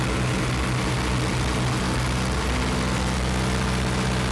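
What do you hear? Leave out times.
The Ford Trimotor's radial engines and propellers running loud and steady in flight, heard from inside the cockpit.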